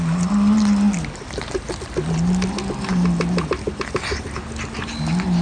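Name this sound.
animal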